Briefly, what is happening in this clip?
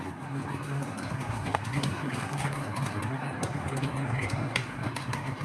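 Water poured in a steady stream from a plastic bottle into a steel pressure cooker of minestrone, with a few light knocks. A steady low hum runs underneath.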